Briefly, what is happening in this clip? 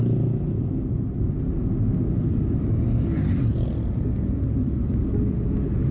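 Steady rumble of a moving road vehicle and road noise.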